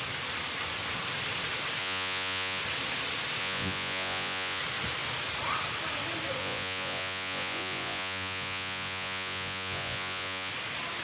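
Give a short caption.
Heavy rain pouring steadily.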